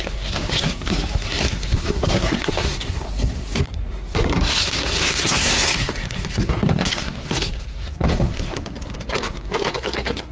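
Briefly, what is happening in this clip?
Hands rummaging through a cardboard box of junk: paper, plastic and cardboard rustling and crinkling.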